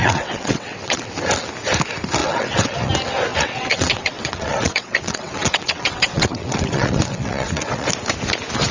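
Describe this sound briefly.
Hoofbeats of a young mare being ridden on the soft dirt footing of an indoor arena, a steady repeated beat, with the horse's breathing.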